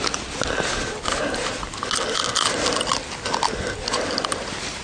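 Hands working at a small pike's mouth to unhook it: a run of small clicks and crunches, the sharpest about two seconds in.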